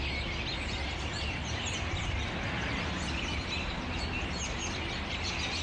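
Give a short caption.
Many small birds chirping and calling at once, a dense, continuous chatter of high chirps from birds all around.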